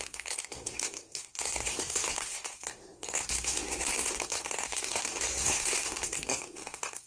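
Small plastic bags of acrylic diamond-painting drills crinkling as they are handled, a dense crackle of thin plastic with a few brief breaks.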